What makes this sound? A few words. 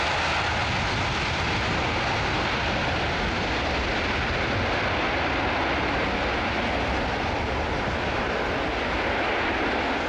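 airplane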